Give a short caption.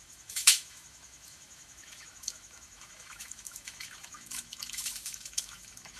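Water dripping and trickling off a wet, soapy puppy held up over a bucket of water. A few sharp clicking drips stand out.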